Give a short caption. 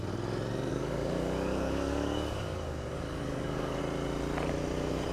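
Royal Enfield Interceptor 650's parallel-twin engine pulling up through the gears under acceleration.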